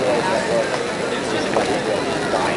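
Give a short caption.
Indistinct talk from people nearby.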